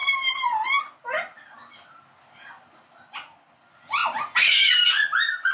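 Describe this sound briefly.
A young child's high-pitched squeals and shrieks in short bursts.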